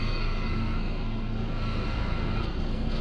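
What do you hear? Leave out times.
Sotetsu electric commuter train running with a steady low rumble.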